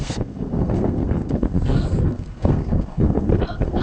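A news transition swoosh ending within the first half-second, then wind and handling noise on an outdoor live microphone with scattered knocks and shuffling.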